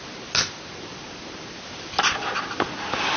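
A single sharp key press on a laptop keyboard about half a second in: the Enter key sending a typed search. Near the end come a few lighter clicks and a soft rustle.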